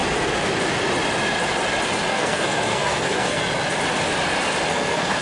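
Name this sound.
freight train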